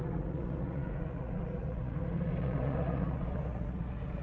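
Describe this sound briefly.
Steady buzz of a camera drone's motors and propellers, several pitches at once that shift slightly as the drone manoeuvres.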